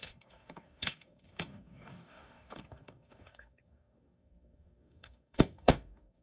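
Small metal tools clicking and clinking as they are handled on a workbench, then a hammer striking a hand hole punch three times to punch a hole through leather, the blows coming about five and a half seconds in, the second the loudest.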